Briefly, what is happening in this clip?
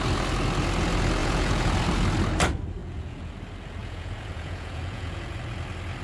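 Chevrolet 6.6L Duramax turbo-diesel V8 idling steadily under the open hood.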